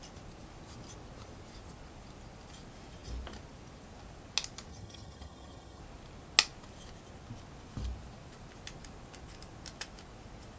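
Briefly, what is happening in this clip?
Plastic LEGO pieces clicking and tapping as they are handled and pressed together: sparse sharp clicks and short clusters of clicks with long pauses between, plus a few soft low knocks on the table.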